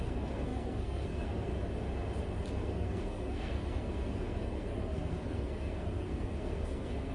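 A steady low rumbling background noise, with a few faint short taps of chalk on a blackboard.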